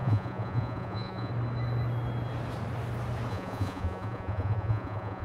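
Steady low hum and even background noise of a subway station platform, with no distinct events.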